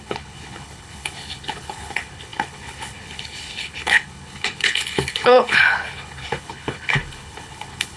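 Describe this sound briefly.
Flexible silicone cake mould being bent and peeled away from a cured epoxy resin disc: faint scattered clicks, rubbing and crinkling as it releases.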